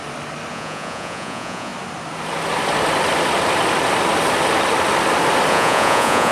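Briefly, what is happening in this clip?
Diesel city buses running and pulling away.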